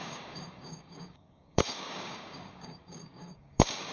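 Two rifle shots about two seconds apart from a moderated Steyr Zephyr II in 17 HMR. Each is a sharp crack with the clang of a small hanging steel plate being hit close behind it, ringing out while the plate rattles on its hanger as it swings. The ring of a hit just before is still fading at the start.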